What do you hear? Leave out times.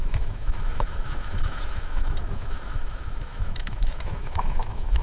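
Mountain bike riding fast down a bumpy dirt singletrack: a constant low rumble of wind and trail on the microphone, broken by frequent rattling knocks from the bike jolting over bumps.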